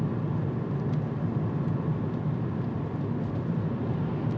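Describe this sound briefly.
Steady low rumble of road and engine noise inside a moving car's cabin, with no clear changes in speed or pitch.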